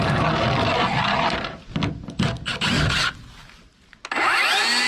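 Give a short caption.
A power tool cutting wood, heard in several short cut-together takes. In one early take the motor's pitch sweeps as it changes speed.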